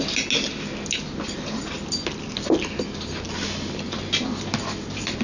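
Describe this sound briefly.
Scattered light clinks and taps of a metal spoon against a plastic bowl and a drinking glass set on a table.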